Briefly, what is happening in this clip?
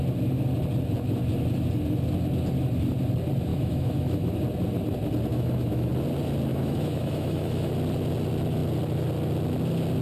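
NHRA Pro Stock car's naturally aspirated 500-cubic-inch V8 running steadily at a high idle, heard from inside the car.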